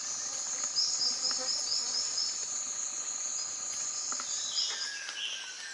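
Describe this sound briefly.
Tropical rainforest insects calling: a steady high buzz with repeated pulsed chirping trills.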